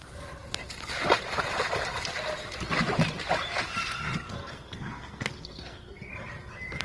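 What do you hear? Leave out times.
Two Jagdterriers playing rough: scuffling with dog noises.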